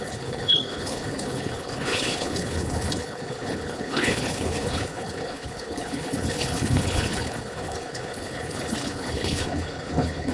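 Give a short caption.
Tap water running steadily into a stainless steel sink, splashing over hands as makeup brushes and a makeup sponge are rinsed and squeezed under the stream.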